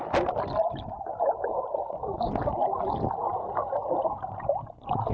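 Muffled underwater bubbling and churning of seawater, heard by an action camera dipped under the surface as swimmers move around it, with a splash just after the start as it goes under.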